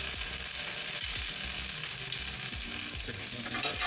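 Breaded chicken cutlet shallow-frying in a cast iron skillet: a steady sizzling hiss. A utensil clicks against the pan once about a second in and a few times near the end, as the cutlet is handled.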